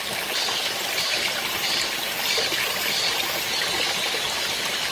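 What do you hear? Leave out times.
Shallow stream running over rocks: a steady, even rush and trickle of water.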